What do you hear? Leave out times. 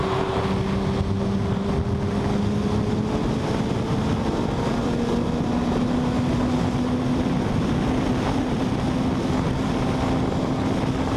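Suzuki GSX-R1000 inline-four engine running at a steady high rev at highway speed.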